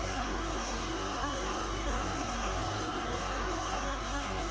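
Steady electrical hum and buzz made of many fixed tones, holding unchanged throughout.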